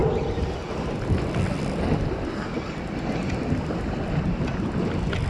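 Steady wind buffeting the microphone, over the wash of choppy water.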